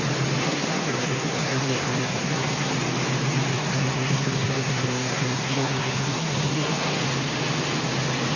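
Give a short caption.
JG888 rapier looms running at speed in a weaving shed full of looms: a loud, steady mechanical din with a constant low hum underneath.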